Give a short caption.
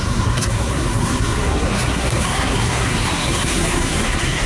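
Truck diesel engine idling with a steady low rumble, a few faint clicks over it.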